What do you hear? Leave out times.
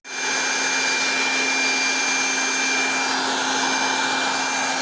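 Air blower running steadily, a steady whine over a rush of air, as its jet blows cobwebs and dust out of wire mesh netting.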